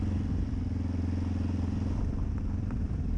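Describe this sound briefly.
Dual-sport motorcycle engine running steadily at low to moderate revs, its note rising and falling a little with the throttle, over the rumble and crunch of tyres on a loose gravel track.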